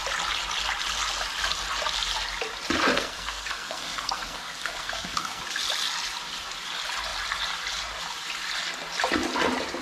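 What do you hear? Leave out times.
Kitchen tap running steadily into a sink while a ceramic bowl is scrubbed with a sponge under the stream. Dishes clink and knock against the sink now and then.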